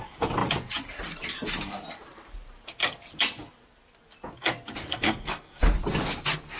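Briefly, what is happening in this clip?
Irregular metallic clinks and knocks of wrenches and parts being handled on a moped engine as its bolts and muffler are tightened after reassembly.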